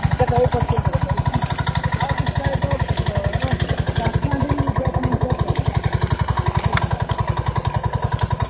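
Eight-row rice transplanter's small engine running with a fast, even chugging as the machine moves along planting seedlings; it grows louder right at the start.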